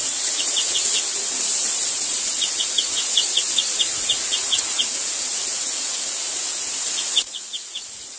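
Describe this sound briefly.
Steady high-pitched outdoor hiss.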